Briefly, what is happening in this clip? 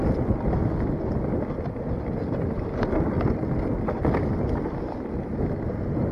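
Mountain bike running fast down a dirt singletrack: a steady, muffled rumble of tyres on dirt and the bike rattling, with sharp knocks over bumps.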